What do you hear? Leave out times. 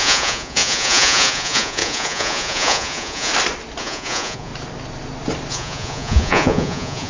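Paper wrapping, fabric and artificial greenery rustling and crinkling as decorations are handled, with occasional light knocks of things being set down.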